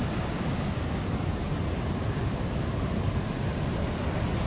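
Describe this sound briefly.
Small waterfall: water rushing and churning steadily over rock ledges.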